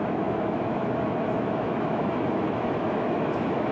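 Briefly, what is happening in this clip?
Madrid Metro 9000-series electric trains.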